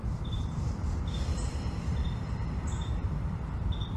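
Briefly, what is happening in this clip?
Evening outdoor ambience.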